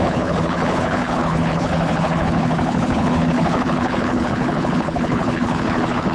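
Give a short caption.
Helicopter in flight heard from inside the cabin: a steady turbine whine over a low rotor drone.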